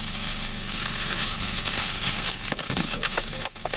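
Cloth and plastic bags rustling and knocking as hands rummage through a motorcycle top case, with a cluster of sharper handling sounds in the second half. Underneath, a steady engine idles.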